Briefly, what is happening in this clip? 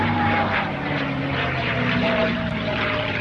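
P-51D Mustang flying past.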